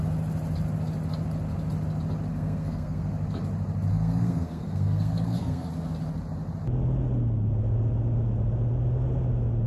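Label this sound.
tractor engine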